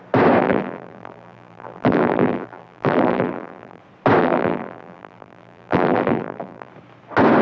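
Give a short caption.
Gunfire in a western shootout.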